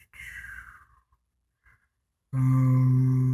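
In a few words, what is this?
sigh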